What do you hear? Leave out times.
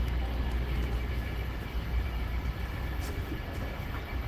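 Steady low rumble and hum, the background noise of a large warehouse, with faint distant voices now and then.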